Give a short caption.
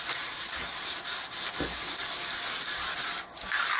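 A baby wipe scrubbing over Gelato crayon colour on a chipboard board, blending it.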